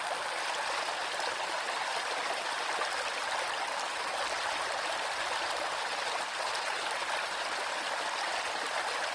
Soundscapes > Nature
Babbling brook 2
The sound of a stream in northern Sweden flowing quite heavily.
brook, nature, relaxing